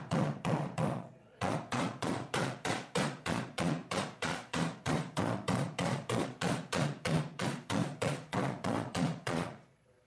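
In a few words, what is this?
meat mallet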